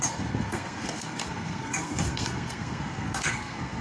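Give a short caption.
A metal spoon tossing wet apple slices in a stainless steel bowl, with irregular, repeated sharp clinks of spoon on bowl over a steady faint hum.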